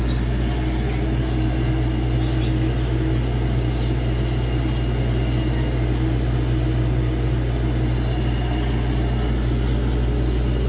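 Commercial display refrigerator running with a steady low hum, working again with its faulty cold control (thermostat) bypassed.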